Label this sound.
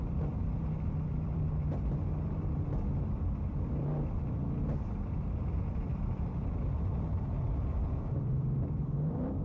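car engine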